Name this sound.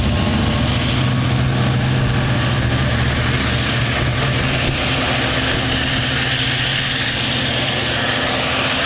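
diesel locomotive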